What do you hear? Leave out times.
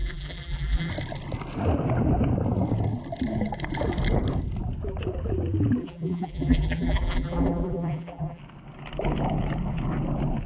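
Muffled underwater water noise from the camera below the surface: water gurgling and sloshing.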